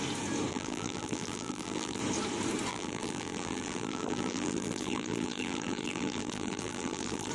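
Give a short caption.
Vegetable pakoras deep-frying in a large wok of hot oil: a steady sizzle with many small crackling pops.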